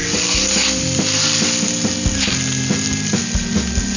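Spinach and broccoli sizzling in a hot cast-iron skillet, a steady frying hiss as handfuls of leaves are dropped in.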